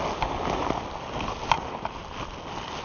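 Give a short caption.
A clear plastic bag crinkling, with leafy shrubs rustling, as berries are picked by hand into the bag.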